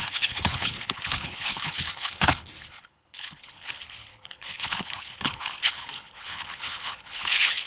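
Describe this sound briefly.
White packing paper crinkling and rustling as hands pull it out of a cardboard box, with cardboard flaps scraping and a few sharp knocks.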